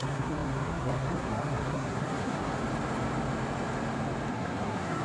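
Steady low hum of a car's engine and cabin noise heard from inside the vehicle, with no change in level.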